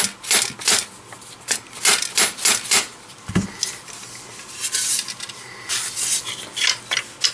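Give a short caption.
A rubber mallet tapping a Magpul polymer lower handguard onto an AK-47 to seat it.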